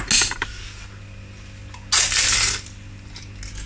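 A sharp click with a few small ticks, then a short crisp crunch about two seconds in as the fried pastry of a spring roll is bitten.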